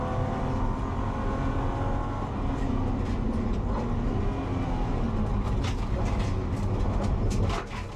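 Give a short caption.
BMW E30 325i's 2.5-litre straight-six engine heard from inside the caged cabin under hard driving, its revs climbing and dropping again and again.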